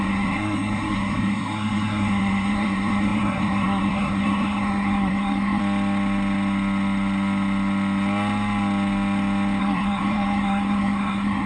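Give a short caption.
DLE 30 single-cylinder two-stroke petrol engine of an RC DHC-2 Beaver floatplane running steadily in flight, heard close up from the onboard camera.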